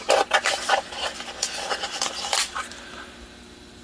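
Hands handling a paper sticker sheet: a few soft rustles and taps in the first second, then one sharp click about two and a half seconds in.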